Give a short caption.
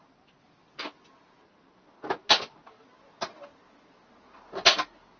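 Centre punch being struck into a steel panel to mark hole centres: a series of about ten sharp metallic knocks at uneven intervals, some in quick pairs.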